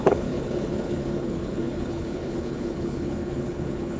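Steady hum of an idling vehicle with a fan running, holding one constant tone, with two short sharp clicks a fraction of a second in.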